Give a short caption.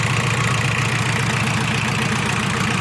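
Yanmar 4JM 36 hp four-cylinder marine diesel running, revved up and down by hand on the throttle.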